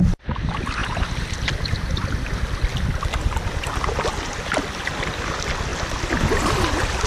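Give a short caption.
Creek water rushing and splashing around a kayak's bow as it drifts through choppy riffles.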